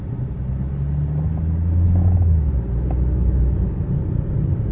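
Car engine and road noise heard from inside the cabin while driving: a low rumble that swells about a second in and eases again near the end.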